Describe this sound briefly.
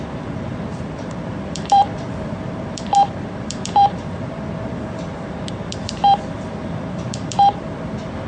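Alinco DJ-MD5 handheld DMR radio's keypad beeps as its buttons are pressed.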